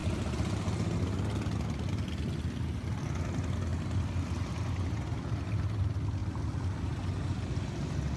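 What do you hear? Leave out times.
A long procession of cruiser and touring motorcycles riding slowly past one after another. Their engines make a continuous low rumble that rises and falls a little as each group of bikes passes close.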